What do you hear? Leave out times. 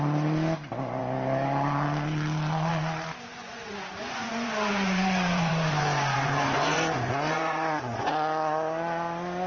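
Rally car engines at full throttle on a stage.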